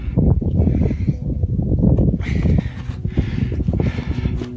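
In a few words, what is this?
footsteps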